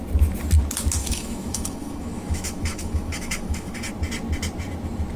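Felt-tip marker scratching as it writes on a paper note stuck to a plastic card holder, with scattered light clicks and taps as the hard plastic case is handled.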